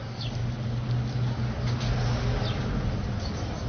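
Street traffic: a motor vehicle's engine running nearby, a steady low hum.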